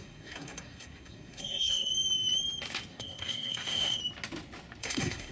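A high, steady whistling squeal sounds twice, each about a second long. A short scraping rustle follows near the end.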